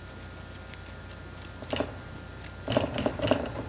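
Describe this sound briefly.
Guinea pig biting and gnawing a raw carrot, making short sharp crunches in clusters.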